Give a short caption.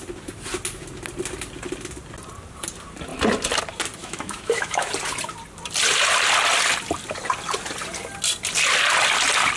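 Water splashing and sloshing in a metal basin as a large river fish is washed and scrubbed by hand, with water trickling and dripping back into the basin as the fish is lifted.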